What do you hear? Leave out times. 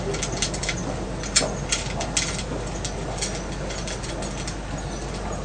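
A cat eating dry kibble from a metal dish.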